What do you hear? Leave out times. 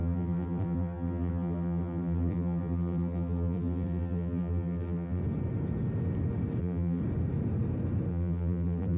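Airbus A320 cabin noise from a seat over the wing during descent: a steady roar of the jet engines and airflow, with faint steady whining tones on top.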